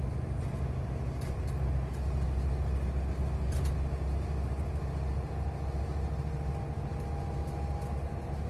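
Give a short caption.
Scania bus heard from inside the passenger saloon while under way.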